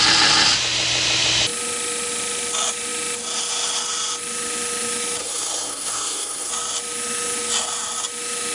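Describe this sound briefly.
Belt grinder running as a small welded steel die is held against the abrasive belt, giving a steady rasping hiss.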